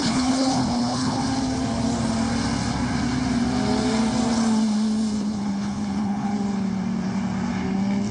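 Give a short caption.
Several dirt-track speedway cars' engines running hard together, their pitch rising and falling over and over as they accelerate down the straights and lift off into the turns.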